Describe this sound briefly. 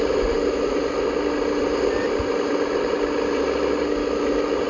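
Radio-controlled model excavator working.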